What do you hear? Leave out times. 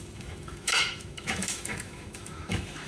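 A metal blade prying and scraping along the water-swollen chipboard edge of a desk, with scattered clicks, scrapes and crumbling.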